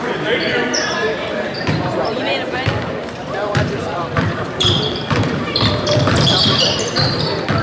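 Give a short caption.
Basketball being dribbled on a hardwood gym floor, a run of repeated bounces, under the voices of players and spectators echoing in the hall.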